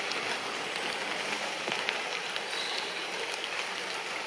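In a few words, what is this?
ambient noise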